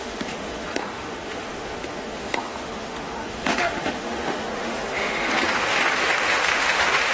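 Tennis rally on a hard court: four sharp racket strikes of the ball spaced a second or so apart, then crowd applause swelling from about five seconds in as the point ends.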